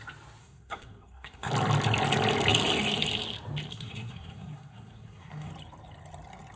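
Water running from a garden hose and splashing into a basin of rusty rinse water. It comes in as a loud gush about one and a half seconds in, then eases after a couple of seconds into a steadier flow.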